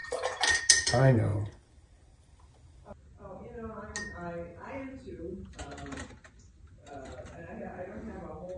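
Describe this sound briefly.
A paintbrush clinking against a glass water jar.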